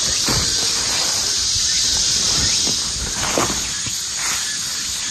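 A steady, high-pitched chorus of insects from the surrounding woods and grass, with a couple of soft rustles or footsteps.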